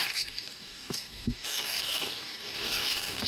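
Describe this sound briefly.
Electric motor and geared drivetrain of a radio-controlled scale rock crawler whining in stop-start bursts as it crawls through shallow water and over rocks, with sharp clicks and knocks of tyres and chassis on stone.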